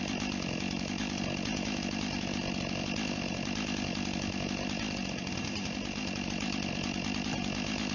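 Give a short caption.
Stihl MS 661 large two-stroke chainsaw with a square-ground full-chisel chain, running steadily at high revs and cutting through dry, seasoned oak logs.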